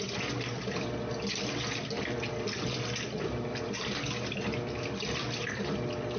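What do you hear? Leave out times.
Electrolux LTC10 top-load washing machine agitating on its low water level: continuous sloshing and splashing of water and clothes around the agitator, over a steady motor hum.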